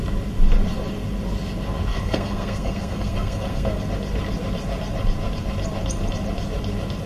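Steady low rumble with one heavy thump about half a second in, a lighter knock a little past halfway, and faint scattered taps.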